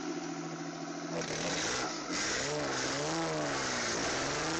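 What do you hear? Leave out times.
Off-road 4x4's engine revved hard again and again, its pitch climbing and falling with each burst and easing off briefly a few times, as the vehicle churns through mud and water.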